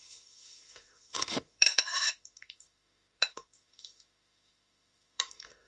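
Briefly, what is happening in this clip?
A metal spoon clinking and scraping against an opened tin can and a ceramic bowl as canned sprats in tomato sauce are scooped out, in a series of separate clatters and clinks with quiet gaps between.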